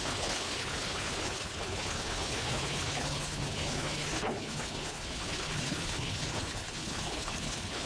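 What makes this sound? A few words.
rain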